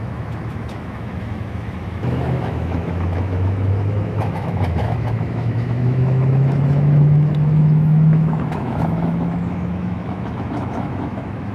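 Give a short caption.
Road traffic moving off over the crossing: car engines pulling away and accelerating past, their pitch rising.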